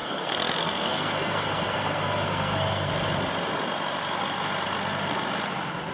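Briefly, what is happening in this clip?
Kubota M6040SU tractor's four-cylinder diesel engine running under load as it pushes mud with its front blade.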